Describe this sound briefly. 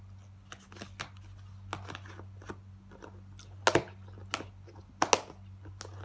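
A person chewing and eating.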